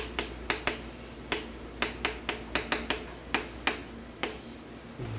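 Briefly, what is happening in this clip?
Chalk striking and tapping on a chalkboard as a formula is written.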